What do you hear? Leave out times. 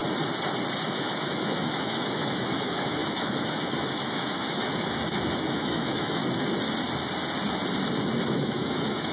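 Steady hiss of rain with distant thunder rumbling in long, low swells.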